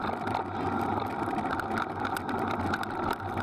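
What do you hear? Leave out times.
Steady rolling noise of a dog-drawn rig moving fast along a dirt track, wheels on the ground mixed with wind on the microphone.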